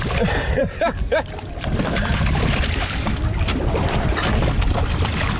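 Wind buffeting the microphone and water splashing and sloshing against the side of a small boat as a hooked fish thrashes at the surface and is brought alongside.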